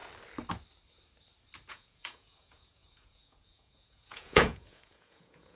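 Hands rummaging through clutter in a plastic crate: rustling at first, a few light clicks, then one loud knock about four and a half seconds in.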